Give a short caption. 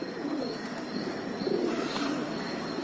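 A flock of feral rock pigeons cooing, many low coos overlapping into a steady murmur.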